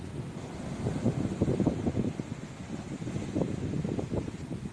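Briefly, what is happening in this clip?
Cyclone wind buffeting the microphone over heavy surf crashing against a concrete sea wall.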